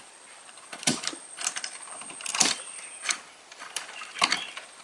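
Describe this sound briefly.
Irregular clicks and light clinks of small hard parts and tools being handled, with a faint high-pitched whine that comes and goes several times.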